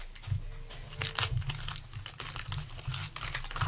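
Wax paper wrapper of a 1981 O-Pee-Chee baseball card pack being torn open and crinkled by hand: a run of irregular crackles, over a low steady hum.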